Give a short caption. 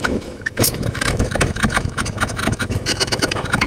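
Bevel-edge chisel paring wood by hand, trimming high spots from the walls of a half-lap dovetail socket.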